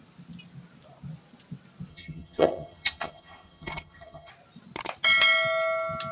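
An aluminium pressure cooker pot rings like a bell after a metal knock, most likely the pincer tongs gripping its rim. The ring starts about five seconds in and fades over a second and a half. A few light knocks and clicks come before it.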